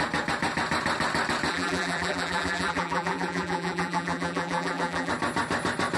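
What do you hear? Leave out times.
Backhoe-mounted hydraulic breaker hammer on a concrete road.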